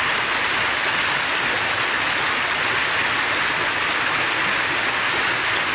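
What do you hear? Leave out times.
Shallow upper reach of the Noguera Pallaresa river running over rocks and stones: a steady, even rush of water that does not change.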